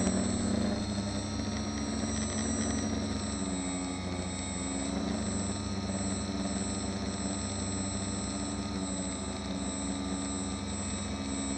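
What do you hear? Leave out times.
Quadcopter's four Suppo 2212 1200kv brushless outrunner motors spinning 8x4.5 propellers, heard close up from on the frame.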